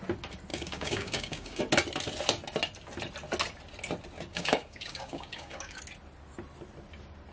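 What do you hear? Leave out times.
Irregular metal clicks and clinks from a screwdriver and hose clamp as the raw-water hose is loosened and worked off a marine diesel's raw-water pump. Seawater left in the hose drips into a plastic catch container.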